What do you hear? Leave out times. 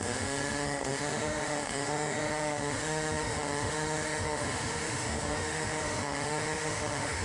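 A two-stroke gasoline chainsaw ripping lengthwise along a timber plank.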